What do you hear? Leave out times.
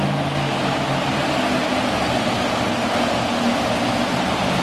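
Modified pulling tractor engines running at idle near the sled.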